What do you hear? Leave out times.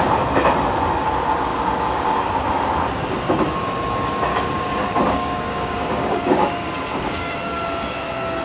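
Running sound inside a Nishitetsu 9000 series electric train car, which has a Toshiba hybrid-SiC IGBT-VVVF inverter and totally enclosed fan-cooled induction motors: a steady rumble of wheels on rail with a few knocks as the wheels cross rail joints. Over it the motor and inverter whine holds steady.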